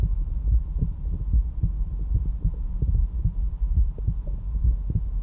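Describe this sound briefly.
Heart sounds heard through a stethoscope over the tricuspid area, the fourth rib space left of the breastbone: a resting heart beating steadily in lub-dub, with a low hum under the beats.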